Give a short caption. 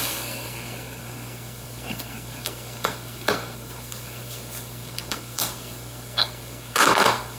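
Lip balm being handled and applied to the lips: scattered faint clicks.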